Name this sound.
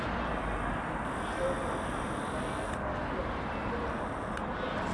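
ambient noise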